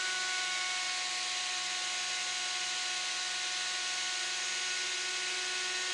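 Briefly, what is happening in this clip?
Router motor on a shop-made lathe duplicator spinning up with a rising whine that settles into a steady high whine at full speed.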